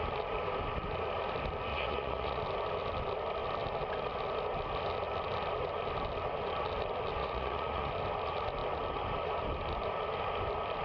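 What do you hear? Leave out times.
Steady wind rush on a road bike's bar-mounted action camera, with tyre rumble on the road, at riding speed in a group ride. The sound is loud and unchanging throughout.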